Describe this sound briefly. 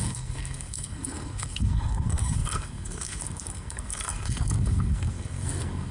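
Sticks of firewood being fed into a clay charcoal stove under a metal pot: irregular clicks, knocks and scrapes of wood on wood and on the stove.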